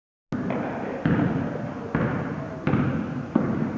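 A basketball being dribbled on a hardwood gym floor, thumping about every 0.7 s, amid the echoing noise of the gym. The sound drops out completely for about half a second at the start.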